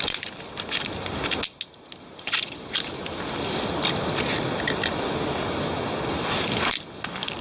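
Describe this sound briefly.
Small stick fire catching in a Bushbox XL steel wood stove: scattered sharp cracks and pops from the burning wood.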